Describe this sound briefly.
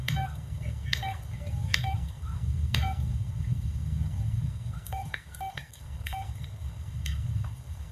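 Nokia 2608 keypad tones: about fifteen short beeps at one pitch, each with a faint key click, sounding at an uneven pace as the keys are pressed to scroll through the phone's menus. A low steady hum lies underneath.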